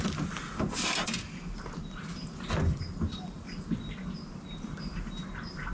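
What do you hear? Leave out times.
Scattered knocks and rustles of hands working inside an empty refrigerator.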